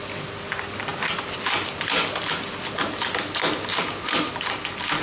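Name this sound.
hand tool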